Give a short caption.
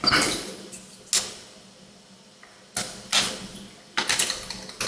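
Irregular sharp plastic clicks and knocks from a phone and the small LED cube light stuck to its back being gripped and pulled, as the light's suction mount refuses to come off; about seven clicks.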